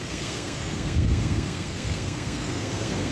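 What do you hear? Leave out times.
Hurricane wind and heavy rain: a dense, steady rush of rain and gusting wind.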